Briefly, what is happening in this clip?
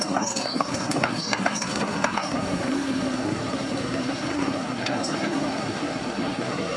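A 2008 Komatsu PC200LC-8 excavator's 6.7-litre six-cylinder turbo diesel runs steadily.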